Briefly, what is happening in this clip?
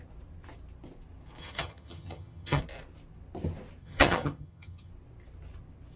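Plastic housing of a wall-mounted bathroom exhaust fan being worked loose by hand. It gives a string of short plastic knocks, clicks and scrapes.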